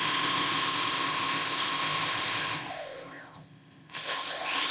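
The 400-watt electric motor of an RC Predator model plane, on a 50-amp ESC, spinning its rear pusher propeller at about a third throttle with a steady whine. It winds down to a stop a little past three seconds in. About a second later it is throttled up again, its whine rising in pitch near the end.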